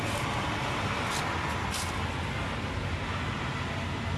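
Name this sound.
traffic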